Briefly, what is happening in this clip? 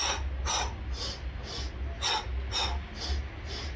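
Forceful, rhythmic yogic warrior breathing (a kriya yoga breath): a woman's sharp breaths taken in two short strokes in and two short strokes out.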